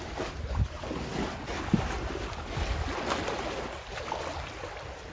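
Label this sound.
water splashing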